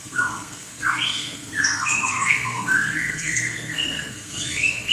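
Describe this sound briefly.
Chinese hwamei (Garrulax canorus) singing: a rapid, varied stream of slurred whistled phrases.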